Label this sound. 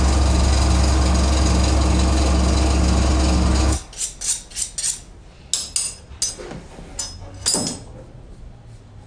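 skiving machine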